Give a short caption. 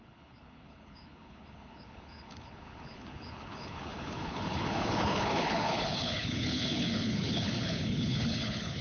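A train approaching and passing at speed.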